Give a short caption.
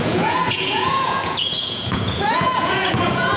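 Basketball bouncing on a hardwood gym floor in repeated sharp knocks, amid players' indistinct voices and shouts in a large gym.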